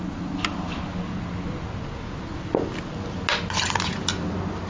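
Light kitchen handling of dishes and a spoon: a few separate clicks, then a short clattering scrape about three and a half seconds in, over a steady low hum.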